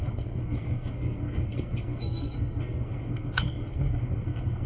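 A person chewing pork humba (braised pork belly) eaten by hand, quietly, with a few soft mouth clicks over a low steady hum.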